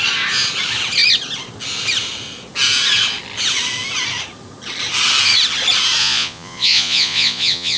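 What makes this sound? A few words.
parakeet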